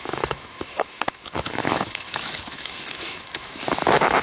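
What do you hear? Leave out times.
Dry split wood sticks and shavings rustling and crackling as they are handled and arranged around a cotton-ball tinder.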